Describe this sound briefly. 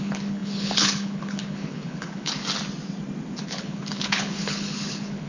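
Handling noise from a hand-held camera being moved around a bicycle: scattered short rustles and scuffs.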